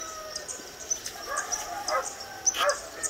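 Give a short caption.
Rooster crowing faintly.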